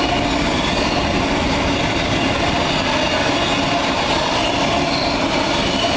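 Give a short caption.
Intermodal container freight wagons rolling past, a steady rumble of steel wheels on the rails with a faint wavering whine from the wheels on the curve.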